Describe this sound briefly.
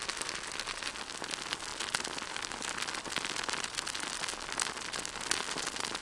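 Food sizzling in a frying pan.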